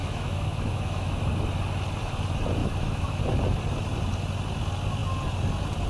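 Steady low rumble of wind in a fire whirl spinning over burning grass, with a fainter hiss above it.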